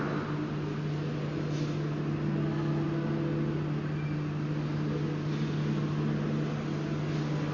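Steady low hum with one constant pitch and a few fainter tones above it, with three or four faint light clicks.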